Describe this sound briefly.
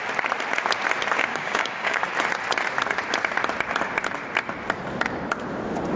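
Audience applauding a choir in a large concert hall.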